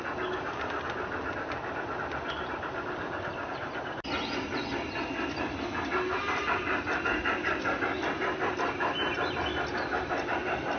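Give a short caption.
Large-scale model steam train running, with a rapid, steady chuffing rhythm and the rumble of wheels on the track.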